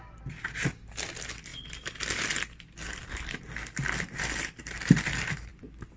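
Plastic packaging crinkling as a hand rummages through bagged microphone parts in a cardboard box: irregular rustles with a few light clicks. It cuts abruptly to a steady low hum near the end.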